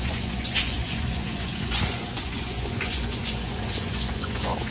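Burger patties sizzling in a frying pan: a steady hiss with a few louder crackles.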